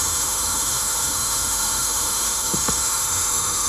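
Steady hiss of water running into a sink from the outlet of a Reynolds-number flow apparatus, at about 1.35 gallons per minute. Two faint clicks come near three seconds in.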